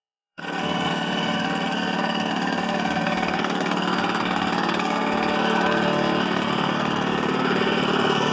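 Cylinder-head resurfacing machine running, its large rotary cutter head passing over the deck of a 12-valve Cummins cast-iron cylinder head to skim it flat. A steady machine hum that starts abruptly about half a second in and grows slightly louder.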